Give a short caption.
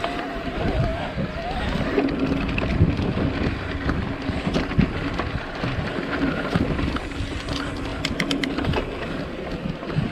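Mountain bike riding over a dirt singletrack: a continuous rumble of tyres on packed dirt with frequent short rattles and knocks as the bike goes over bumps, and wind on the microphone.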